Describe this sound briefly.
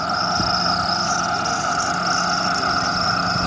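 Electric drive of a garden-scale model diesel locomotive pulling freight wagons, a steady motor-and-gear whine with a couple of short clicks from the wheels on the track.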